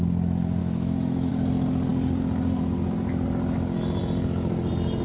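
Diesel engine of a wooden abra water taxi running steadily, a low even drone.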